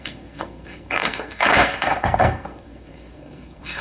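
A page of a picture book being turned by hand: paper rustling and swishing, loudest about one and a half seconds in, with a few softer rustles near the end.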